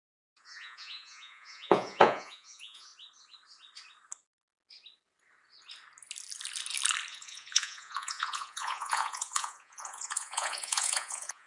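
Hot water pouring into an empty bowl for about six seconds, starting about five and a half seconds in. Birds chirp in the background throughout, and two sharp knocks come about one and a half seconds in.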